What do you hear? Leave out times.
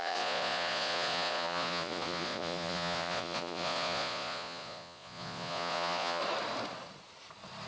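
Mitsubishi Pajero engine revving in bursts as the all-terrain tyres spin and churn in snow.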